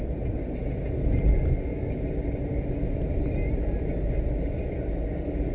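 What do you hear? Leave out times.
Steady road and engine noise heard from inside a moving car's cabin, mostly low-pitched, with a faint engine hum coming and going.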